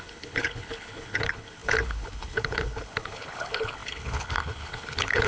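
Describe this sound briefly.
Underwater sound picked up by a speargun-mounted camera: a string of irregular clicks and knocks over a faint watery hiss, from the speargun and its shooting line being handled as the spearfisher hauls in a speared fish.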